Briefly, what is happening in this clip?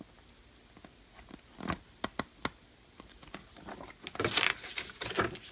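Pages of a printed plastic-model instruction manual being handled and turned by hand.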